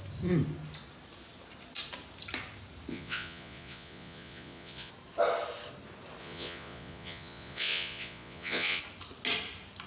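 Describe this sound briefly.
A metal spoon clinking and scraping against a plate in sharp, scattered clicks as someone scoops and eats porridge. A steady high chirring of crickets runs underneath.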